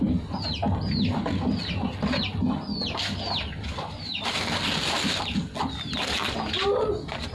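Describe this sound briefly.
Chickens: chicks peep over and over in short, high, falling chirps, with a hen's low, regular clucking underneath.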